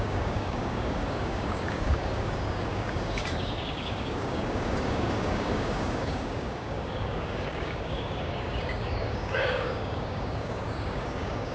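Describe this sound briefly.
Outdoor woodland ambience.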